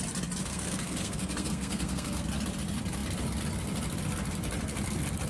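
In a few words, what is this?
car engine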